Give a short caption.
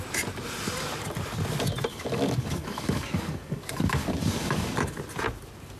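Hands working a blue flexible mains cable and plastic socket fittings: irregular small clicks, taps and rustling.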